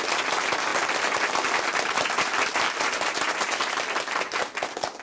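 Applause: many hands clapping steadily, fading out near the end.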